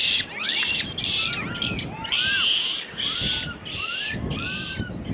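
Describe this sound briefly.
Many Japanese macaques calling at once: short, arched coo calls and chirps that rise and fall, overlapping throughout.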